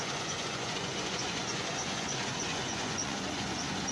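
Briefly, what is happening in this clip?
Massey Ferguson MF 186 combine harvester running at work, cutting and threshing wheat: a loud, steady drone of engine and threshing gear.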